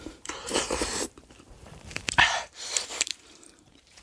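A person eating spicy chicken noodles (mie ayam) by hand: a few short bursts of slurping and wet chewing with small mouth clicks between them.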